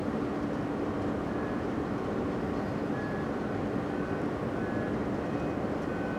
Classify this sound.
Soundscapes > Urban